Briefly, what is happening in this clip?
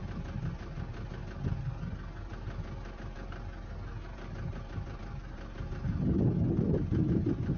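A motor vehicle's engine idling close by, steady.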